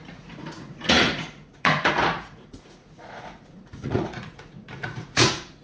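A circuit board being handled and seated into an instrument cluster's plastic housing: a series of separate clunks and scrapes, the loudest near the end.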